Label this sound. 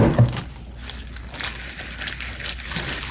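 plastic bag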